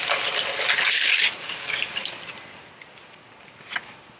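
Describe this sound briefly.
Tissue paper and a plastic blister-card package crinkling and rustling as the package is handled in an open gift box.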